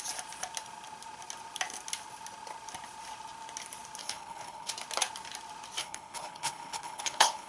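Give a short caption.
Plastic clicks and clacks from a Kamen Rider Ryuki toy belt and its cards being handled, scattered and irregular.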